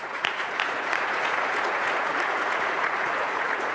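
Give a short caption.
Audience clapping.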